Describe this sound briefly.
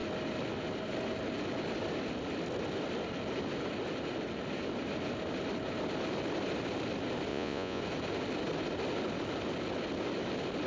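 Motorcycle riding at road speed: steady wind rush over the camera's microphone mixed with the engine's drone, the engine note rising slowly in pitch a few times as it accelerates.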